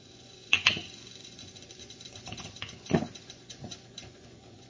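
Plastic coffee scoop clicking and tapping while ground coffee is scooped into a cloth coffee strainer: a pair of sharp clicks just under a second in, a louder knock about three seconds in, and lighter ticks between.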